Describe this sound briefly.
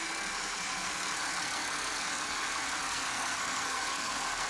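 Twin Perkins T6.354 six-cylinder turbo diesel marine engines running loud and steady.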